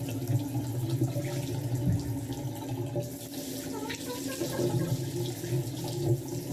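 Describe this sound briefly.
Water running from a handheld shower head, spraying into a bathtub while a chicken is rinsed, with a steady low hum beneath the spray.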